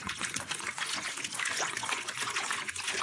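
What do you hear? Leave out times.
Water pouring out of a tumble dryer's condensation tank through its spout into a plastic bucket: a few short splashes.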